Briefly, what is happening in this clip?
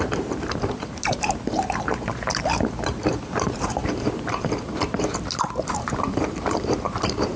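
Close-up mouth sounds of chewing popping-candy cotton candy: a dense, irregular crackle of tiny pops and clicks.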